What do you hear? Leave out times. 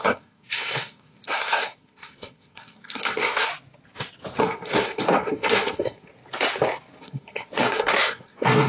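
Hockey card packaging being opened by hand: a series of uneven crinkling and ripping noises as a Black Diamond box is handled and its foil card pack wrappers are torn open.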